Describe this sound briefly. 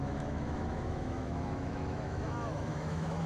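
A stream of vintage two-stroke scooters climbing a steep hill one after another, several engines running under load at once as they pass close by, their pitches rising and falling.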